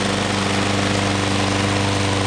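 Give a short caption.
The single-cylinder 6.5 HP Briggs & Stratton OHV engine of a John Deere JS63C walk-behind mower, running steadily at a constant speed.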